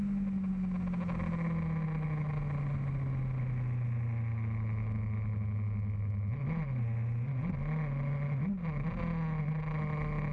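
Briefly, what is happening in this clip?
Motorcycle engine heard from on board while riding. Its note falls as the bike slows, holds fairly steady with a few quick blips.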